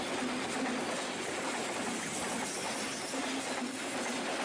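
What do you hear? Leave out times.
Diesel-hauled fuel-tank freight train.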